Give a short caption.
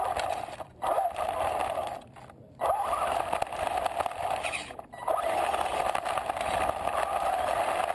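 RC car's motor and drivetrain running hard with its tyres rolling over rough pavement, heard from a camera riding on the car.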